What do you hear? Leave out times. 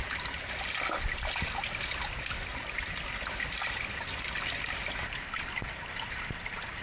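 Shallow stream trickling over rocks, with scattered small clicks and splashes.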